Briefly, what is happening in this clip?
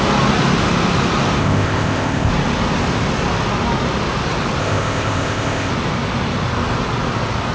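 City street traffic.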